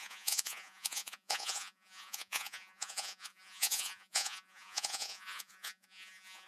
Different sounds from a spraypaint, recorded close-up with a MKH8060